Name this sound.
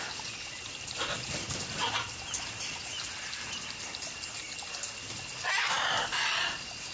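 macaw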